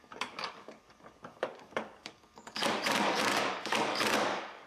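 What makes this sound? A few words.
impact driver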